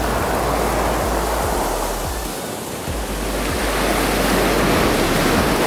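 Surf breaking and washing up the beach in a steady rush of water, easing off about halfway through and building again.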